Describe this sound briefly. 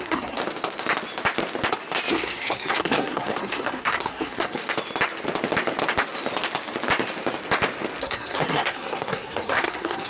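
New Year's Eve fireworks and firecrackers going off many at once: a dense, unbroken stream of sharp bangs and crackles, with now and then a whistle gliding in pitch.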